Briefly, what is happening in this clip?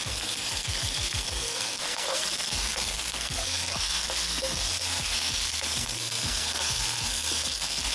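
Diced onion and minced garlic sizzling in hot oil in a nonstick wok while a spatula stirs, scraping and tapping against the pan.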